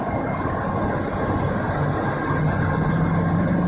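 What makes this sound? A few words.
diesel engine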